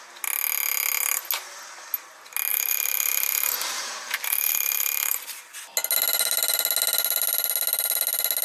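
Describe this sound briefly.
A steel graver cutting into a brass plate held in a vise.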